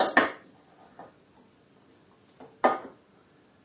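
A steel combination square clicking and clacking against the metal table of a planer-thicknesser as it is set in place: two quick clacks just after the start, a faint tap a little after a second, and a louder clack near three seconds.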